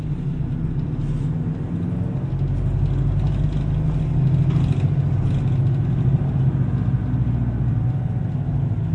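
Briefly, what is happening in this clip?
Small city bus running, heard from inside the passenger cabin. It starts as a steady low hum.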